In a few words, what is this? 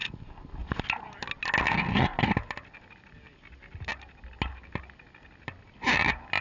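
camera handling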